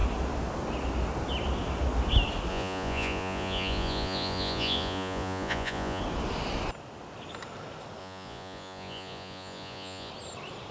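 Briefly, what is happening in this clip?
Birds calling in short chirping phrases over a steady rushing noise.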